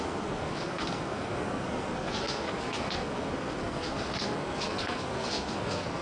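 Clear plastic wrapping and a magazine handled close to the microphone: scattered short crinkles and rustles over a steady hiss.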